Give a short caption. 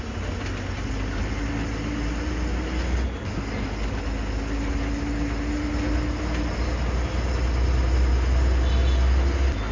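Bus engine and road noise heard inside the driver's cabin.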